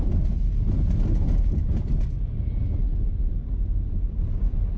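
A vehicle driving along an unpaved dirt road, heard from inside the cab: a steady low rumble of the engine and tyres on the rough surface.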